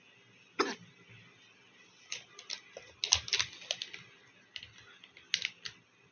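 Plastic wrapper of a chocolate soan papdi packet crackling as it is handled: one sharp crackle about half a second in, then irregular bursts of crinkling clicks.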